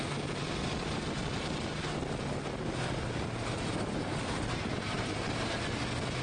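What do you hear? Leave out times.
Suzuki GSX-R600 inline-four motorcycle engine powering an off-road buggy on the move, its pitch rising and falling several times with the throttle, under heavy wind noise on the microphone.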